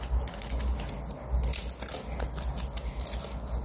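Nylon hook-and-loop wrist strap being threaded and pulled snug around a wrist: a run of short scratchy rasps and rustles, with a sharper rasp a little under two seconds in.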